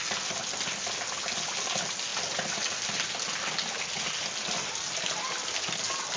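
Light rain falling steadily, with water running off a roof edge: an even hiss with scattered drop ticks.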